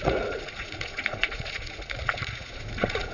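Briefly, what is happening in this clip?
Underwater ambience.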